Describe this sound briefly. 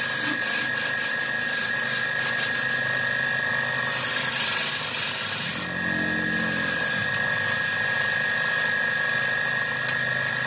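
Wood lathe running with a steady high whine while a tool scrapes the spinning wood in uneven bursts.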